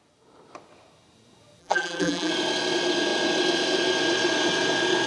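Electric retract unit of a large RC jet's nose landing gear running as the gear folds up into its bay: a steady motor whirr with a fixed whine that starts suddenly about one and a half seconds in. Before it there is near quiet with one faint click.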